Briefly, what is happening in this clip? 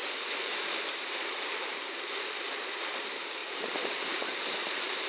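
Steady hiss of water jets spraying down from a beach hydromassage swing frame onto its wooden seats and the pebbles below.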